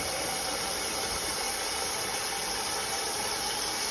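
Steady whirring hum with a constant hiss, even throughout, with no distinct knocks or clicks.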